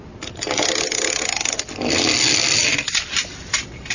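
Small toy car's wheels rolling across a wooden tabletop, giving a fast rattling whir: a first push about a second in, and a second, smoother run about two seconds in, followed by a few light clicks.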